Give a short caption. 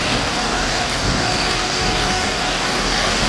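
Waiting vehicles run steadily.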